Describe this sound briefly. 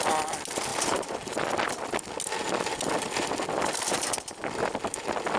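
Electric scooter ridden over rough asphalt: wind buffeting the microphone, tyre noise and the frame rattling with many sharp clicks.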